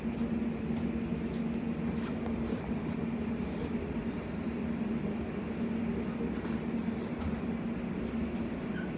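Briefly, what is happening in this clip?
Cabin sound of an Elizabeth line Class 345 electric train pulling into a station: a steady hum with a constant low drone and a few light clicks.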